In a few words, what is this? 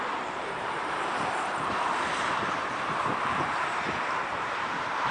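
jet engine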